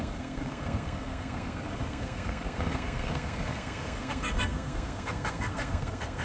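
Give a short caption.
Car engine and road noise while driving through city traffic.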